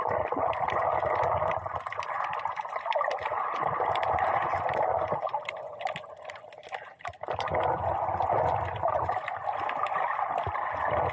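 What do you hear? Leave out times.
Muffled water sloshing and gurgling around a camera held just below the surface, heard through its waterproof dive housing.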